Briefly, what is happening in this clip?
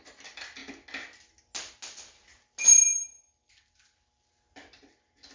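Lug nuts and wheel hardware handled by hand at an ATV wheel hub: scattered small metallic clicks and rattles.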